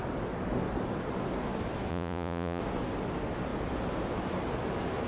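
Ocean surf washing on a sandy beach: a steady, even rush of waves.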